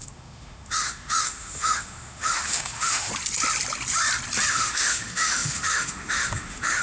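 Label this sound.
dog splashing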